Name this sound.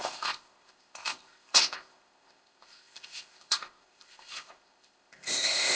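drill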